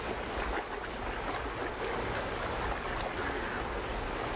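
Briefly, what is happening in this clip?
Steady rushing and splashing of water.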